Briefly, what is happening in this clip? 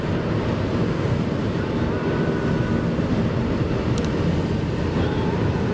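Steady rumble of a car driving on a wet highway, heard from inside the cabin: tyre and road noise with the engine running underneath.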